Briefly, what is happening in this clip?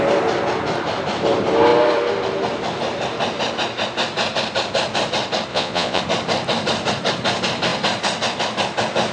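Steam locomotive sounding two blasts on its whistle.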